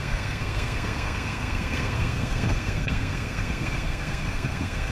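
Suzuki V-Strom 650 motorcycle's V-twin engine running as it rides slowly on a wet street, a steady low rumble mixed with road and wind noise. One sharp click about two and a half seconds in.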